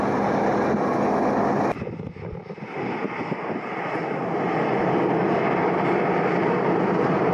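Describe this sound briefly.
Jet airliner engine noise: a steady rush with a faint whine on top.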